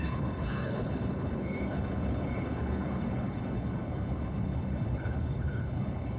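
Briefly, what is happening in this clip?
Hong Kong Light Rail Phase V train pulling out of a stop and rolling past with a steady low rumble.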